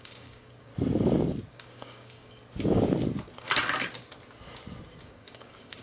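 Small plastic transforming robot action figures handled and posed by hand: plastic parts clicking and knocking against each other, with two louder dull bumps about a half and two and a half seconds in.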